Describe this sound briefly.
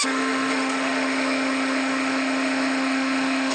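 A metal-forming press working a carbon-steel wok blank.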